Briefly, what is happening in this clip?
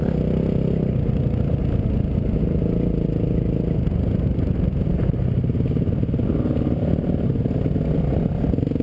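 Dirt bike engine running close to the microphone, its pitch rising and falling with the throttle, over a rough rumble and rattle from riding a gravel and dirt trail.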